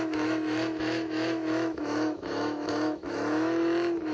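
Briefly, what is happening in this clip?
Car engine held at high revs through a tire-smoking burnout, the driven tires spinning against the pavement.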